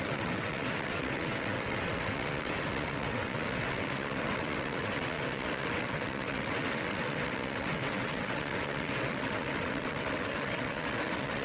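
Steady rush of water pouring through the open sluices of a canal lock as the chamber fills.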